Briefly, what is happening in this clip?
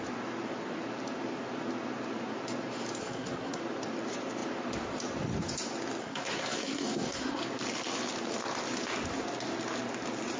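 Shrink-wrapped cardboard box handled on a table.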